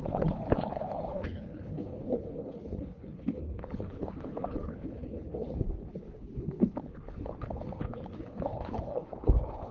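Underwater sound picked up by a camera submerged in the sea: a muffled, steady rumble of moving water with many scattered sharp clicks.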